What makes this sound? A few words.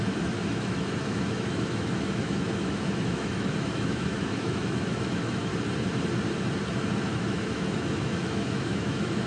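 fan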